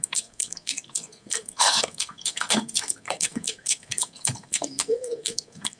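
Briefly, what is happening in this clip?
Chewing and crunching of fried bitter gourd (karela) chips with rice, eaten by hand: a faint, irregular run of short crunches and wet mouth clicks.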